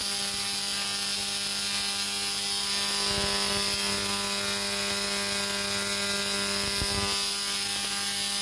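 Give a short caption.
Spark-gap Tesla coil firing, with a loud, steady, harsh buzz from its spark streamers arcing off the toroid.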